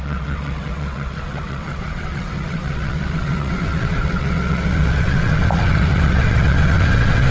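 Triumph Speed Triple 1050 RS's three-cylinder engine idling through its Arrow aftermarket silencer, a steady low note that grows gradually louder.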